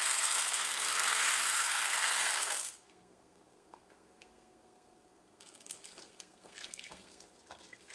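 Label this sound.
pouring pasta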